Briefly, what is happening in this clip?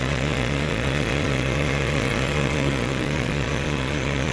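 A four-wheeler ATV's engine running steadily while riding.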